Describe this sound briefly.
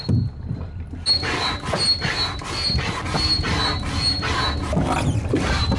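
Hand barrel pump being worked quickly to inflate a deflated inflatable dinghy.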